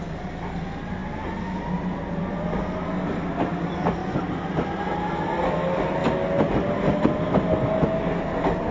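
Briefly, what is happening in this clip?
Electric train pulling away.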